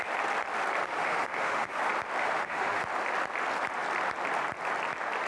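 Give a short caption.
Audience applauding.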